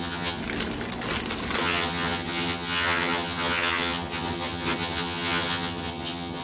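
Clear plastic bag crinkling and rustling as it is handled and opened, loudest around three to four seconds in.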